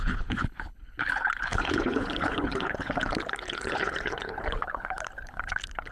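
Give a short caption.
Water gurgling and sloshing around an action camera held under the surface beside a boat.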